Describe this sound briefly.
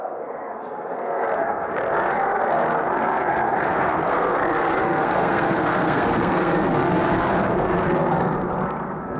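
F-15J fighter jet's twin afterburning turbofan engines passing overhead.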